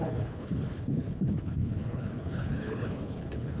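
Electric RC touring cars' brushless motors whining, the pitch repeatedly rising and falling as the cars accelerate and brake around the track. A few short low thumps sound in the first two seconds.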